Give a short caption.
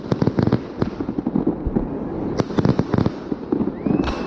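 Fireworks display: many aerial shells bursting one after another in a dense, overlapping run of bangs and crackling.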